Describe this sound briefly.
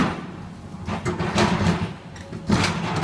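An excavator's diesel engine running steadily while the machine works a pile of demolition debris, with repeated bursts of crunching, clattering and scraping as wood and rubble are broken and dragged.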